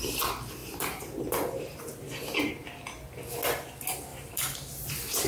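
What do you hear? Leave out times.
Eating by hand from a ceramic plate.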